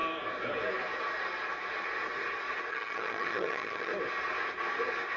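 Studio audience laughing and applauding, rising quickly at the start and then holding steady.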